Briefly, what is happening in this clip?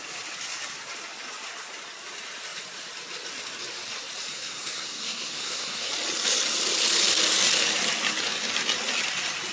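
Lego Power Functions train motor whirring as the motorised ghost train runs along plastic Lego track, its wheels running on the rails.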